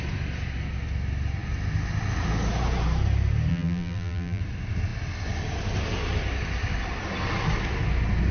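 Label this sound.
car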